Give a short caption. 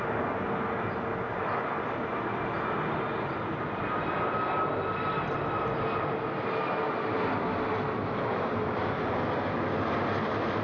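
Swiss Airbus A330-300 with gear down on approach, flying low overhead on its two Rolls-Royce Trent 700 turbofans: a steady jet rush with whining tones that slide slowly down in pitch as it passes, easing off a little after it goes by.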